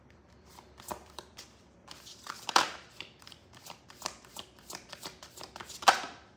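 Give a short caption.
Tarot cards being handled and shuffled: a string of quick papery flicks and taps, with a few sharper snaps standing out.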